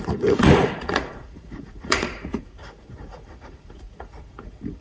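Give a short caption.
Irregular clicks, taps and rattles of hands fitting a storage bag and its fasteners against the plastic inner door panel of a Can-Am Maverick side-by-side.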